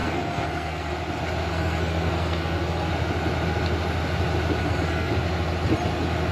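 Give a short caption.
Huina radio-controlled toy excavator running, a steady low hum with whirring that swells and eases as the boom and bucket move, with a few sharp clicks scattered through.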